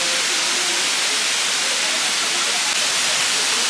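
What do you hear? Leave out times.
Waterfall cascading down a rock face: a steady, even rushing hiss.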